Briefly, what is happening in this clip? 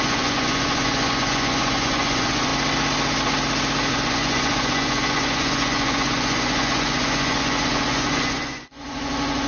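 Metal lathe running steadily, a machine hum with a few held tones.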